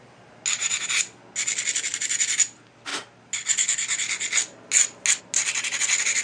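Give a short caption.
Abrader stone scraped back and forth along the edge of a stone biface, grinding the edge to set up strong, heavy platforms for pressure flaking. The strokes come in runs: some long and continuous, others short and quick, with brief pauses between.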